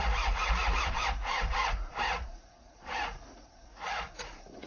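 Toyota Hiace's starter motor cranking the engine for about two seconds, then three short cranks about a second apart, without the engine catching: a failed cold start in deep cold.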